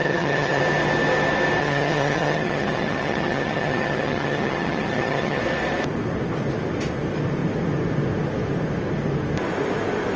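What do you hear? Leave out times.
Steady in-flight cabin noise inside a P-8A Poseidon: a constant rush of engine and air noise with steady hums at several pitches. The mix shifts abruptly several times.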